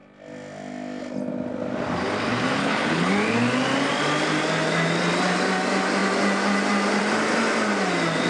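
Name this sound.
blender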